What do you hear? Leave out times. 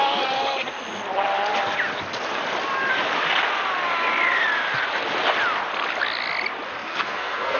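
Beluga whales calling: a chorus of whistles, chirps and squeals, some gliding up or down in pitch, mixed with buzzy pulsed calls and scattered clicks.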